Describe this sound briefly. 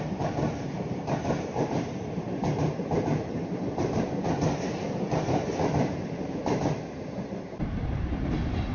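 Pakistan Railways Greenline Express train passing at speed.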